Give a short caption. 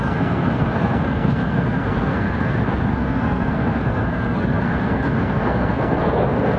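Steady running noise heard inside the passenger car of a 700 series Shinkansen travelling at speed: a low, even rumble of the wheels on the rails with the rush of the moving car.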